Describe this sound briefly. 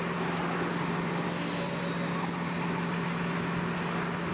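Large diesel forklift engine idling with a steady low hum.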